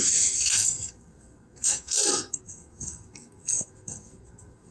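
A few short scrapes and small clicks of a metal spoon against a glass jar of molasses as the molasses is scooped out. There are two louder scrapes a little under two seconds in, then a few faint ticks.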